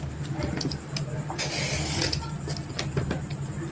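A handheld Y-peeler scraping the ridged skin off a ridge gourd in a run of short, uneven scraping strokes, one of them longer about halfway through.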